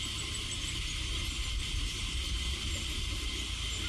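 Steady outdoor insect buzzing, with a few faint high chirps and a low rumble underneath.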